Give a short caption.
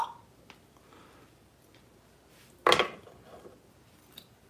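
Metal crown cap levered off a glass bottle with a lighter: a click.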